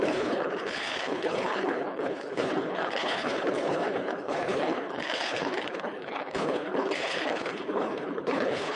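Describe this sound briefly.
Aerial fireworks bursting in a dense, continuous barrage.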